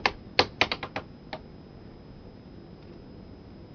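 A quick run of sharp plastic clicks and taps, about ten in the first second and a half, from a plastic basket bird trap being handled.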